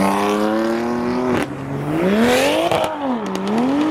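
Performance car engine accelerating hard, its revs climbing steadily until a sharp drop in pitch about one and a half seconds in as it shifts up. The revs then rise and fall again.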